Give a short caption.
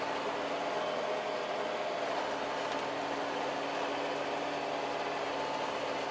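Kubota 75-horsepower tractor's diesel engine running steadily under load, heard from inside the cab, as it pulls a 2.4 m rotary tiller through a field.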